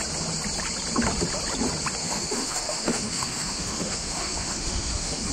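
Water lapping against the hull of a small boat: small, irregular splashes, slightly louder about a second and a half and three seconds in, over a steady hiss and low rumble.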